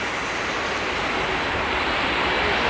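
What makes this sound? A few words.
jet engine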